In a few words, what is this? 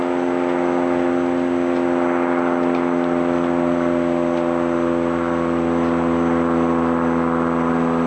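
hum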